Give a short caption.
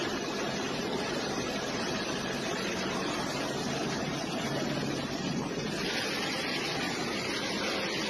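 Loud steady rushing noise of aircraft engines and wind, a hiss with no distinct tone.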